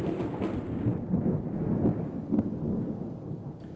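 Rolling thunder: a low rumble that slowly dies away.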